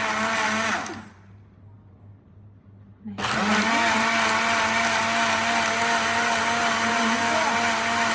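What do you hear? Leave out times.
Electric blender running, blending watermelon into juice.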